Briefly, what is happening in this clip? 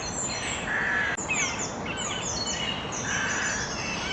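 Woodland birdsong: many small birds chirping and trilling high.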